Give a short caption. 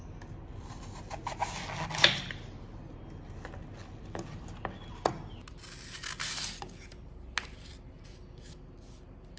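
Knife cutting peeled apples on a wooden chopping board. There are a few separate cuts.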